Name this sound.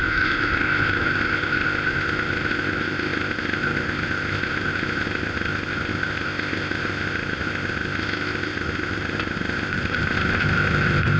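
ATV engine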